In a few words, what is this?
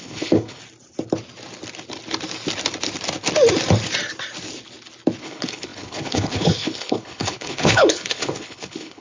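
handling noise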